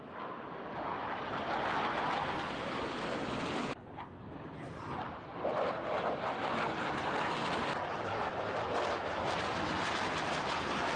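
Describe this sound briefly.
Jet noise from the Black Eagles' KAI T-50B jet trainers flying past.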